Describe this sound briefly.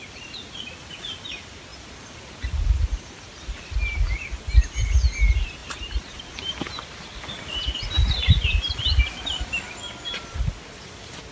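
Small songbirds singing in bouts of quick, chirpy phrases, with a faint outdoor hush between them.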